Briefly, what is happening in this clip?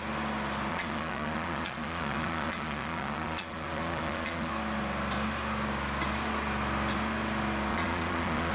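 20K hydraulic intensifier pump running on its test stand.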